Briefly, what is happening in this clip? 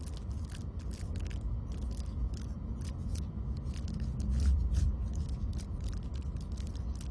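Steady low rumble of an airliner cabin.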